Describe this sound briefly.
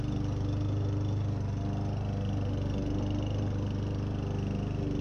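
Small gas engine of lawn care equipment running steadily at an even, constant speed.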